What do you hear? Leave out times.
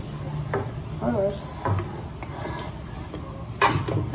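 Serving spoon knocking and scraping against a pan and a glass baking dish as tomato sauce is scooped out and spooned in: a string of sharp knocks.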